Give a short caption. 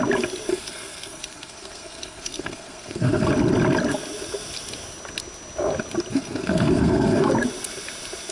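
Scuba diver breathing underwater through a regulator.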